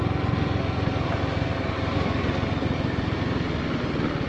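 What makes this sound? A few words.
motorcycle engine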